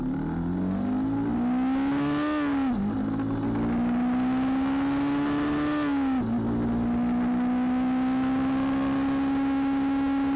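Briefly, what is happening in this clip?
Motorcycle engine running steadily at low speed.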